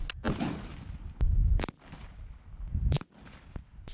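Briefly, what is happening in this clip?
Sniper rifle shots.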